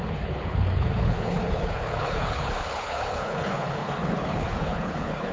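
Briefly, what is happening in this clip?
City street traffic.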